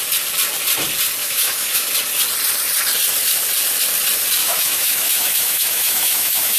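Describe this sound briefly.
Homemade single-cylinder steam engine, fed steam from a pressure cooker through a hose, hissing with a regular puff of exhaust as it turns.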